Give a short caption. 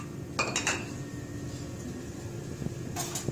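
Small bowls and a plastic tub being set down on a tiled kitchen counter: a handful of light, separate clinks and knocks, a few with a brief ring.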